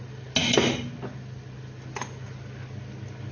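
Small metal measuring spoon scraping and clinking against a stainless steel pot: one loud scrape about half a second in and a short sharp clink about two seconds later, over a steady low hum.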